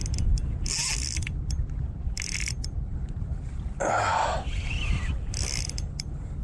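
Spinning reel being worked against a strong hooked fish: short bursts of reel gear and drag noise with scattered clicks, over a steady rumble of wind on the microphone. A louder rush of noise comes about four seconds in.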